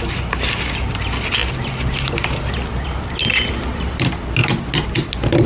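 Soft handling of a chainsaw centrifugal clutch, then, from about halfway, a quick run of sharp metal clicks as a screwdriver pries between the steel clutch shoes and their coiled garter spring.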